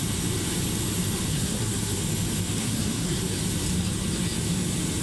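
Cessna 208B Grand Caravan heard from inside the cabin on its landing roll: a loud, steady drone from its single PT6A turboprop engine and propeller, with a deep low hum underneath.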